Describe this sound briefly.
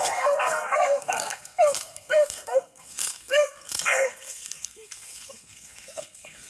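Dogs barking and yipping in bouts, several voices overlapping.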